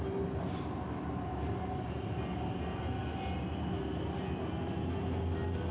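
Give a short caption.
Siemens Inspiro metro train running at speed through a tunnel, heard from inside the driver's cab: a steady rumble of wheels and running gear.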